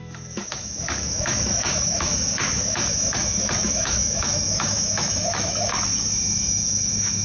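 Skipping rope slapping the floor mat on each turn, an even beat of about three skips a second, stopping about six seconds in at the last skip of a 3,000-skip set. Insects drone steadily at a high pitch throughout.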